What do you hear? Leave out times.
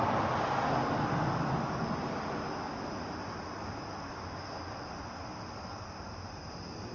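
A vehicle passes.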